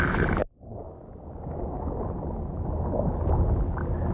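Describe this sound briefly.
Wind buffeting the microphone with rain and choppy water, a steady rumbling hiss.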